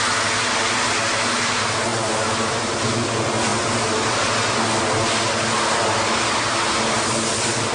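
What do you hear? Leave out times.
Pressure washer running steadily: a motor or pump hum under the hiss of the water jet spraying down steel farrowing crates.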